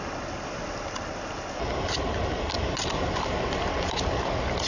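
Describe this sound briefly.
A long-handled metal spoon clinking and scraping against a metal camp pot as it stirs thick oatmeal with walnuts.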